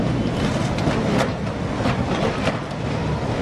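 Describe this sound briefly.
A surge of floodwater rushing through a street, a steady loud rush of water with several knocks and crashes of debris and cars being swept along.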